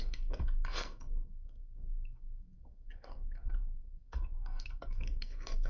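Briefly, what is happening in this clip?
Crinkling and crackling of shrink-wrap and cardboard as a sealed trading-card hobby box is cut open with a box cutter and unwrapped.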